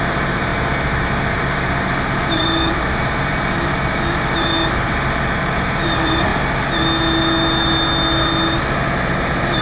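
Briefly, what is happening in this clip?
Tow truck engine idling steadily.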